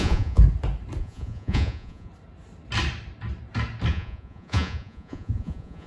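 Footsteps on a wooden floor: a handful of irregular soft thuds and scuffs.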